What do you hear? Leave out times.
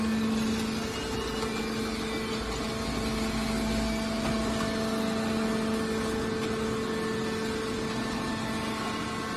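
Steady hum of a hydraulic scrap metal baler's power unit running idle, a constant low tone with no strokes or changes.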